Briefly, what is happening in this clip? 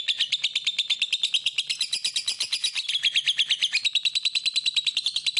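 Lovebird singing its long ngekek: a continuous, high-pitched chattering trill of very rapid notes run together, dipping briefly in strength a few times.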